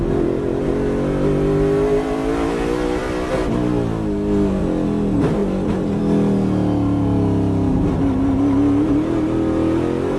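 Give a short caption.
Ford Mustang race car's V8 engine heard from inside the cockpit under full race load: the engine note climbs through the gears, lifting off and dropping in pitch for corners several times before pulling hard again.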